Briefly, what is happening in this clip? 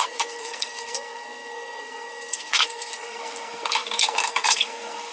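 Irregular clicks and clatter of hand tools and parts being worked on an engine's valve cover.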